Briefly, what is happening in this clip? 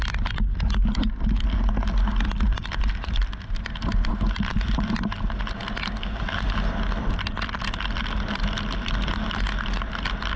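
Strong wind buffeting an action camera's microphone.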